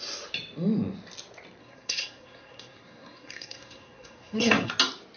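Wet mouth noises of eating brown stew fish: smacking, chewing and finger-sucking, with a sharp click about two seconds in. Two brief vocal sounds come through, one about a second in and one near the end.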